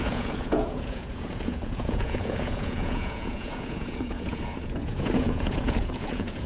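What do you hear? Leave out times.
Mountain bike riding noise: tyres rolling over leaf-covered dirt singletrack with a steady low rumble, and a few sharp knocks and rattles from the bike over bumps.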